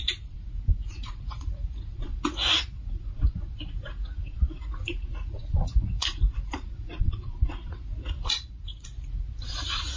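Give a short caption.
Close-miked chewing and mouth sounds of someone eating fried pork belly and rice by hand: irregular wet smacks, clicks and crunches.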